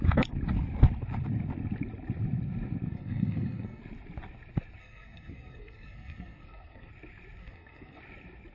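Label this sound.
water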